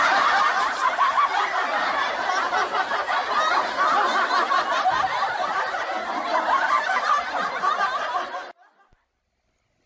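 Canned audience laughter from many people, a laugh track following a joke's punchline. It starts loud, eases off a little, and cuts off sharply more than a second before the end.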